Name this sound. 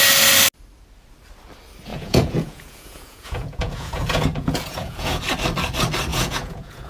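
angle grinder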